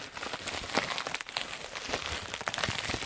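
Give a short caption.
Tissue paper crinkling and rustling in a rapid, irregular patter of crackles as it is pulled and peeled off a hardcover book by hand.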